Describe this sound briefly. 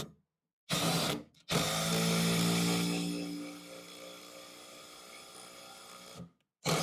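DeWalt DCF850 brushless 20V impact driver driving long screws into hard wood.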